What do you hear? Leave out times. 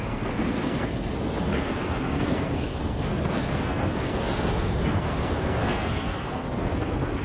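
Loud, steady rush of wind buffeting an action camera's microphone during a downhill ski run through deep powder, with the hiss of the skis through the snow mixed in.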